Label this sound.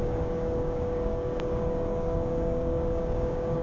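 motorcycle engine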